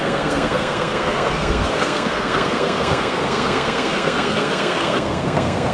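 Mountain stream water rushing, a steady, even noise with no break.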